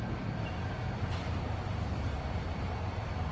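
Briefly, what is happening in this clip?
Steady low rumble throughout, with a few faint, short, high chirps over it.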